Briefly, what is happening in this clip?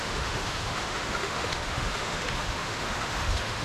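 Shallow stream running over stones, a steady rush of water, with a few sharp clicks and knocks.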